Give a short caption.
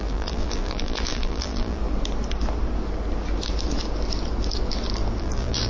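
Soft, irregular small crinkles and ticks of a cut seasoning sachet being squeezed out by hand over instant noodles, over a faint steady low hum.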